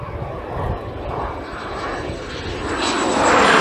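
Soko G-2 Galeb's Rolls-Royce Viper turbojet as the jet flies past: a thin high whine over jet noise that grows much louder in the last second or so as it comes close, the whine dropping slightly in pitch near the end.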